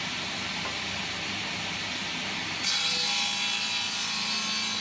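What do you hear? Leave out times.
Table saw ripping a thick rough-sawn wood slab: a dense, steady cutting noise.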